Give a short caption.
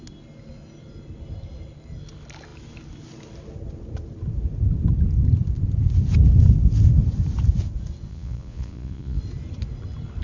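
Wind buffeting the microphone.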